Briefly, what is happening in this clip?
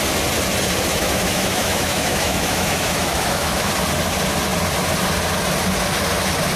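Small waterfall splashing into a rock pool.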